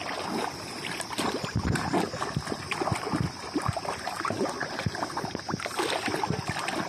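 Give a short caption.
Feet wading through a shallow stream: irregular sloshes and small splashes of water around the legs.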